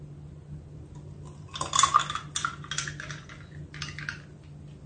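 Cold water poured from a plastic bottle into a glass of ice cubes and mango paste, splashing with light clinks against the glass. It starts about two seconds in and lasts a couple of seconds.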